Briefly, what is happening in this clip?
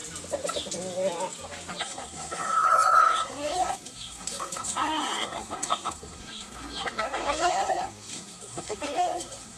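Backyard chickens clucking and calling, several birds at once in short, overlapping calls.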